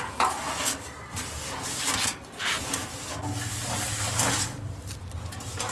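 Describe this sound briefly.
Irregular metal clanks and knocks with rustling, as junk is shifted about and an old stainless steel kitchen sink is pulled out and handled.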